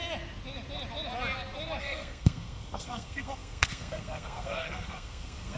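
Two sharp thuds of a football being kicked, about a second and a half apart, against faint shouts and chatter from players on the pitch.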